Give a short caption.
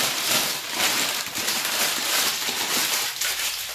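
Newspaper packing crinkling and rustling as it is shaken and crumpled by hand to knock feeder crickets out into a plastic tub, with a few short pauses.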